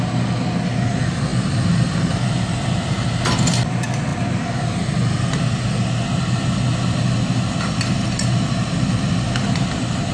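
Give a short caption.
Steady low machine hum.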